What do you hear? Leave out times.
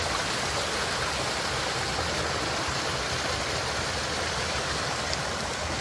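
Creek water rushing.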